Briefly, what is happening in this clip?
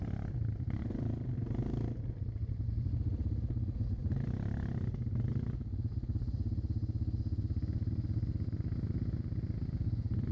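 ATV engine running steadily while the quad is ridden along a dirt trail, heard onboard from the rider's helmet.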